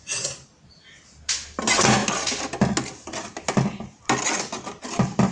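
A spoon scraping and knocking against the side of an aluminium pot, a string of irregular short clatters as it stirs hot milk that lemon juice has just been added to, to curdle it.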